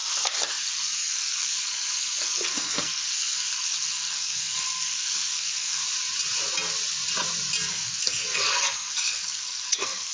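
Sliced onions sizzling in hot oil in a pot with freshly added spice powders. A slotted spatula stirs and tosses them, scraping the pot in irregular strokes that come thickest in the second half.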